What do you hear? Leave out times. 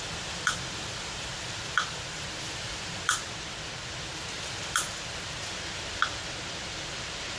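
Snips cutting through strands of half-inch chicken wire.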